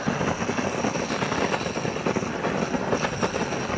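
Handheld gas weed-burner wand burning with a low, lazy flame: a steady rushing noise with an irregular flutter.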